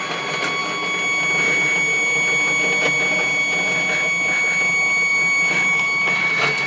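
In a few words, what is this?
CNC machine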